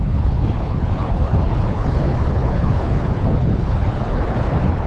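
Strong wind buffeting the microphone in a steady low rumble, with the wash of surf beneath it.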